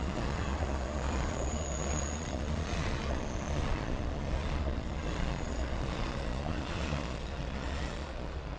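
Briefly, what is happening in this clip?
Intermodal freight cars of a long freight train rolling past at about 46 mph: a steady rush and rumble of steel wheels on rail with faint clicking over the rail joints.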